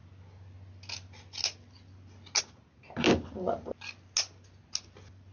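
Scissors snipping through fabric ribbon: a string of short, sharp cuts beginning about a second in, with some ribbon rustling between them.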